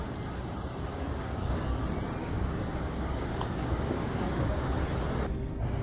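Steady rushing noise of fast-flowing floodwater, changing abruptly near the end.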